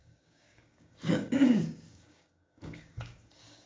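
A short throat-clearing sound about a second in, with a few faint knocks of a wooden rolling pin working biscuit dough on a wooden table later on.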